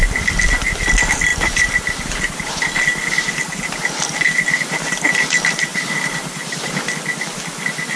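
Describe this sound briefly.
Wind buffeting the microphone with an irregular low rumble, over a steady, fast, high-pitched pulsing that runs throughout, with scattered short clicks.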